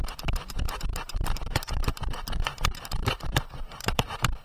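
Ridden horse moving along a dirt path, with rapid hoof knocks and jolting thumps close to the microphone of a camera carried on the horse or rider. The sound starts and stops abruptly.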